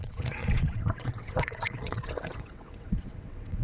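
Sea water lapping and splashing at the surface right against the microphone, over a steady low wind rumble on the microphone, with a few short, sharp splashes.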